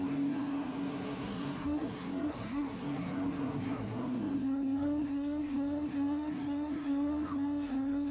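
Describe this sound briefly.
Nissan 350Z's swapped VQ35HR V6 held at high revs through a burnout, with the rear tyres spinning.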